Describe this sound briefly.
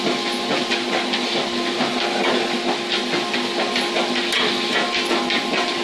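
Electric treadmill running with a steady motor hum.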